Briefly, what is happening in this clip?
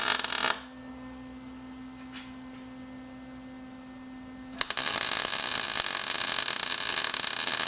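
Small MIG welder striking tack welds on steel plate, kind of outside the welder's range for the thickness.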